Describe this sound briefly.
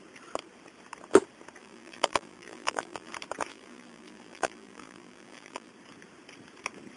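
Handling noise from a handheld camera carried along a paved path.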